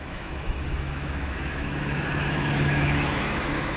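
A motor vehicle going by: a steady engine hum with road noise that grows gradually louder to a peak about three seconds in, then eases off slightly.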